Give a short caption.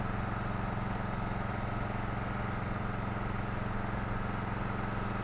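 Steady low mechanical hum made of several held tones, unchanging throughout, with nothing else standing out.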